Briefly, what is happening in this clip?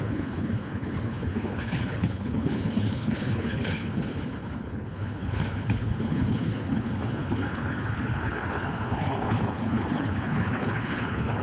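Freight train of tank cars rolling steadily past close by, a continuous rumble with irregular knocks as the wheels cross the rail joints.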